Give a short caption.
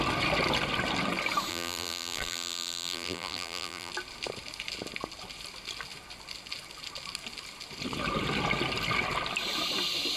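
Scuba diver breathing underwater through a regulator.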